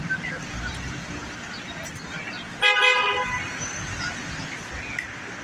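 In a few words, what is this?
car horn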